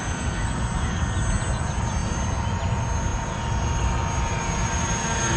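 Small electric RC plane's brushless motor (Suppo 2204/14) and 7-inch propeller buzzing in flight, growing louder near the end as it passes close. A steady low rumble runs underneath.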